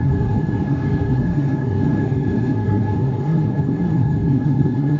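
Steady cabin noise of a Boeing 787-8 Dreamliner taxiing: the low rumble of the jet engines at taxi power with a steady thin whine above it.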